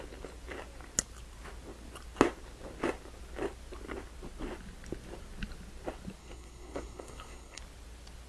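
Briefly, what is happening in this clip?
A person chewing and crunching chocolate snacks with an open mouth, with irregular crisp crunches and mouth clicks throughout.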